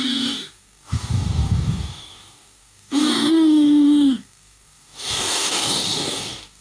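A man huffing and puffing as if to blow a house down: a wheezy breath, a puff that rumbles on the microphone, a held strained note, then a long hissing blow.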